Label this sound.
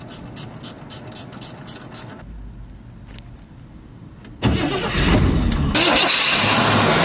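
car engine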